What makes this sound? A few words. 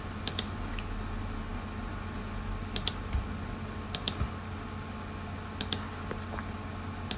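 computer mouse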